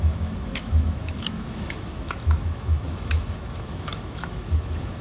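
Irregular small metallic clicks and ticks of a hand screwdriver turning screws out of the DTI205 core drill's gear housing, with dull low bumps as the machine shifts on the steel bench.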